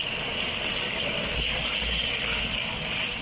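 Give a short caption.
Chicken pieces in chili oil sizzling steadily in a hot pan as plain water is poured in and a spatula stirs them.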